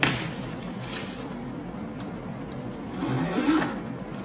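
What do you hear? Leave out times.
Handling sounds of a leather handbag in plastic wrapping being turned upright and set down on a table.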